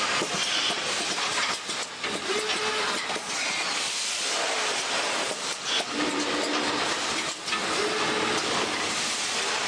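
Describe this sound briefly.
Fully automatic bag-packing machine running.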